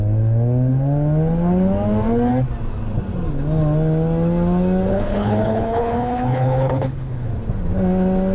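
Single-turbo Mazda RX-7 FD3S's twin-rotor rotary engine accelerating through the gears, heard from inside the cabin. The revs climb, drop at a gear change about two and a half seconds in, climb again, and drop at a second shift about six and a half seconds in before pulling again.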